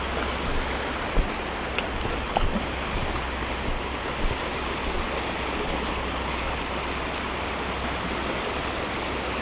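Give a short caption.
Shallow creek water rushing steadily over rocks in a riffle, heard close up.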